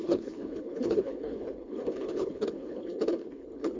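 Off-road 4x4 driving over a rough dirt forest track, heard from inside the cab: a wavering engine drone with frequent knocks and rattles from the bumpy ground.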